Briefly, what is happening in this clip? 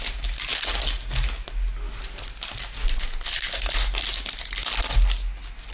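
Foil wrappers of 2020 Donruss Optic football retail card packs crinkling and tearing as the packs are opened by hand, in irregular bursts of rustling.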